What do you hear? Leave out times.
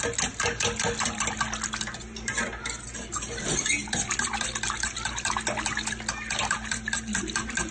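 A metal utensil stirring thick brown gravy in a stainless steel saucepan, clicking and scraping against the pot in a quick, even rhythm while the gravy bubbles near the boil.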